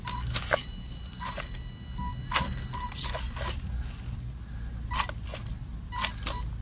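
Tyres of a WLtoys 12428 RC crawler crunching and scraping over loose gravel and rock as it climbs a ledge, with small stones clicking at uneven intervals. A faint high whine from the little electric drive rises about half a second in and fades a couple of seconds later.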